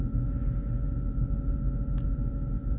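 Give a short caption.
Steady low room hum with two faint, constant high tones and a few faint clicks.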